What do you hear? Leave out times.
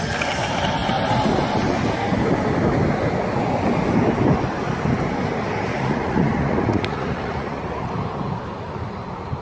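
Electric mountain board with a 36 V 650 W brushed DC motor riding on asphalt.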